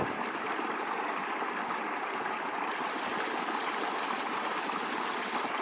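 A small creek running, a steady sound of flowing water.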